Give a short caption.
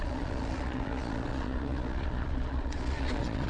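Wind rumbling on an action camera's microphone as a mountain bike rides a gravel forest road, with the tyres rolling over gravel underneath.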